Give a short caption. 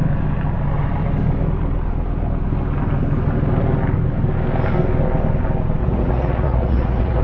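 Steady buzz of a camera drone's motors and propellers, several pitches at once that shift slightly as the drone manoeuvres.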